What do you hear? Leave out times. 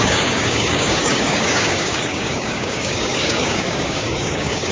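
Muddy floodwater rushing and surging past, a steady, unbroken noise of churning water.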